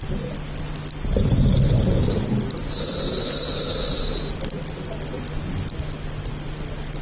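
A scuba diver breathing through a regulator. A rumble of exhaled bubbles starts about a second in, then a breath drawn in as a hiss of about a second and a half. Faint sharp clicks are scattered throughout.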